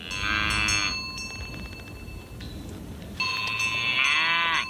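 Vosgienne cows mooing twice, each a long call that rises and falls in pitch, with cowbells ringing steadily behind.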